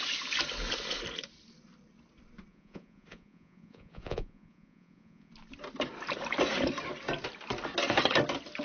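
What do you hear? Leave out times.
Kitchen faucet running into a sink as dishes are washed, with scattered clinks and knocks of dishes and utensils.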